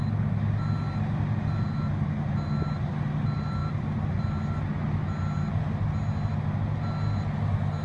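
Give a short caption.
Liebherr 964 crawler excavator's diesel engine running steadily under load as the machine tracks up onto a lowbed trailer, with a travel alarm beeping over it in an even, repeating pattern.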